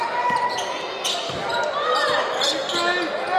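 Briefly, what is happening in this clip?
Indistinct voices of spectators and players echoing in a gymnasium during a basketball game, with a basketball bouncing on the court and other short sharp knocks throughout.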